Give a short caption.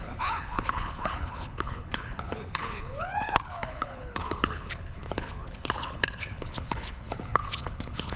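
Pickleball rally: sharp pops of paddles striking a hollow plastic ball, ball bounces on the hard court and shoes scuffing, in an irregular series of single clicks.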